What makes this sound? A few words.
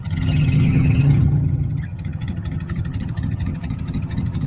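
truck engine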